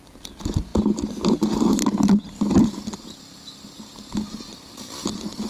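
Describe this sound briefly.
Camera handling noise.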